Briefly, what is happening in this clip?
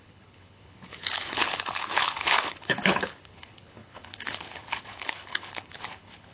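Thin clear plastic bag crinkling and rustling in bursts as it is handled and torn open to free a figure's plastic display base.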